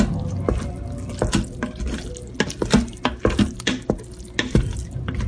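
A wooden spoon stirring thick risotto in an Instant Pot's stainless steel inner pot: irregular sharp clicks and scrapes, several a second.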